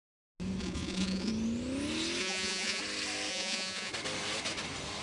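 Formula Offroad buggy's engine revving hard under acceleration across dirt, with the hiss of its spinning tyres throwing dirt. It cuts in abruptly about half a second in, the pitch climbs steadily, then drops about four seconds in.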